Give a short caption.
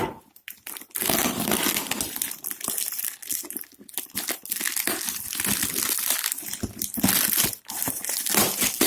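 Plastic courier mailer being punctured with a pen and torn open by hand, the plastic film crinkling and ripping in irregular bursts.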